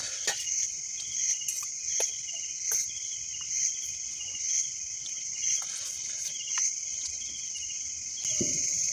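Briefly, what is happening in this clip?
Crickets chirping at night in a steady high-pitched trill.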